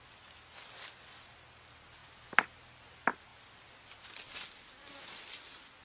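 Heavy river stones knocking against each other as they are set onto a stacked rock pile: a sharp clack right at the start, two more about two and three seconds in, and a quick double clack near the end.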